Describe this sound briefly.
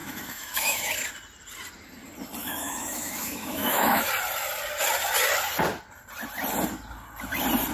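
Large electric RC cars running on a dirt track, their motors whining up and down in pitch in several waves as they accelerate and slow.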